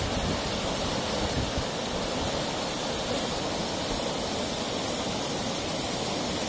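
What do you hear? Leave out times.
River in flood: fast, muddy floodwater rushing and churning in a steady loud roar of water.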